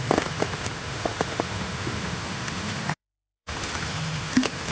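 Rain falling on forest leaves, a steady hiss with scattered drips tapping. The sound drops out completely for about half a second just past the middle.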